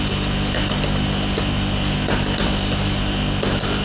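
Computer keyboard being typed: faint, irregular keystroke clicks in short runs, over a low steady hum.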